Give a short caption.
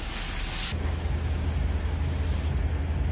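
Cloth rag rubbing oil finish into a wooden tabletop, a continuous scrubbing swish of cloth on wood.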